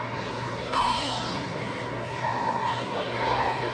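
Children chattering and calling out in a school cafeteria, with a loud high-pitched shout about a second in and another raised voice near the end.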